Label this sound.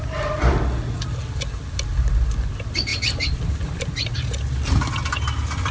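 budgerigar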